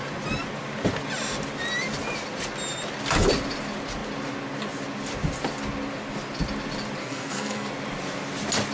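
A door opening with some thin squeaks, then banging shut about three and a half seconds in, followed by scattered light knocks and clothing rustle as an armload of hunting gear is set down, over a steady low hum.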